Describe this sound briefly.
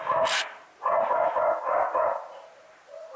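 A dog barking repeatedly, about a dozen short barks in runs of one to five with brief pauses between the runs.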